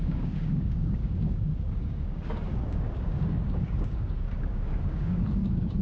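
Wind buffeting the microphone on an open boat deck at sea, over a steady low rumble from the boat and the water.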